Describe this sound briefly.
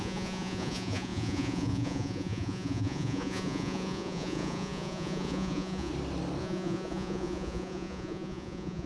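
A low, steady mechanical rumble runs throughout.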